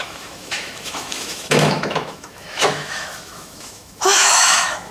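A wooden door shutting with a single sudden thud about two seconds in, then a lighter knock. Near the end comes a short breathy hissing burst.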